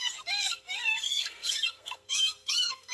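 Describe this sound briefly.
A litter of newborn puppies crying and squeaking without a break.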